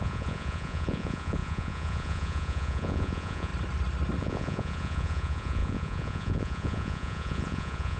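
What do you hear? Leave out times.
A heavy engine running at a steady idle.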